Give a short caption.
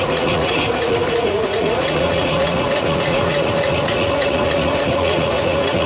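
Juki industrial sewing machine stitching leather straps onto leather.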